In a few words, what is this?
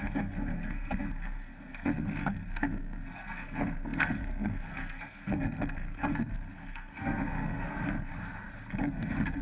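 rowing boat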